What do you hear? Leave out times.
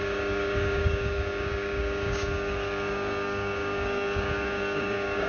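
Steady electrical hum made of many held tones.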